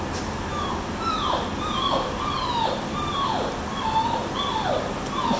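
German Shepherd puppy whining in protest at being held on its back in a restraint test: a rapid string of short, high, falling whines, about two a second, starting about half a second in.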